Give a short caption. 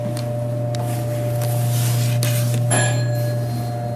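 Da-Sota hydraulic elevator arriving and working its doors.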